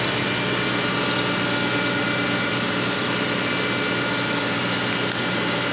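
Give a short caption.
Caterpillar TH355B telehandler's diesel engine running steadily while the boom raises and extends, with a steady high whine over the engine note.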